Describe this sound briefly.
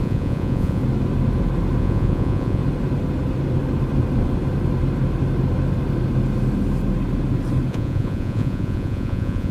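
A Ford car's engine and tyres running steadily at low road speed, a low hum.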